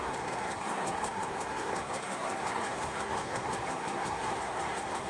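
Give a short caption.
Electric-powered cargo cable car running along its cable: a steady, loud mechanical rattle with a fast, even ticking from its drive and the pulleys running on the wire rope.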